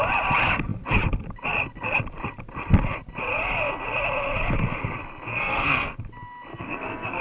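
Radio-controlled rock crawler's motor and gears whining, the pitch rising and falling as the throttle changes. Under the whine there is rattling and scraping of the wheels and chassis on rock, with one sharp knock about two and a half seconds in.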